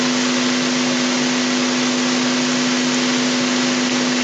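Steady low hum with a constant hiss underneath, unchanging throughout: background noise with no speech.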